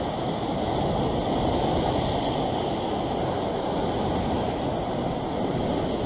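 Ocean surf churning and washing against a rock ledge: a steady rush of broken water with no single crash standing out.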